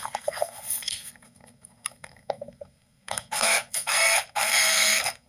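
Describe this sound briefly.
Olympus Trip AF 30 DX compact film camera being operated: faint handling clicks.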